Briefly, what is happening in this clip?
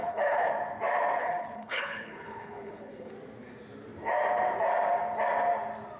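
Dog barking in a shelter kennel.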